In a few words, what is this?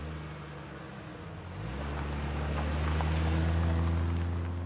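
car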